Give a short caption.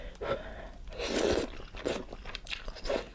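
Close-miked eating of luosifen rice-noodle soup: slurping up noodles and chewing with wet mouth sounds and crunchy bites, in a steady run of clicks and short slurps.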